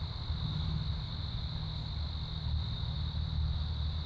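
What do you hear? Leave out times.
Steady high-pitched chorus of crickets and other insects over a low rumble.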